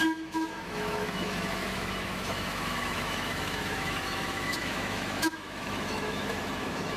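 Utility vehicle and forklift engines running as they pull away, with two short horn toots about half a second in and a brief sharp sound near the end.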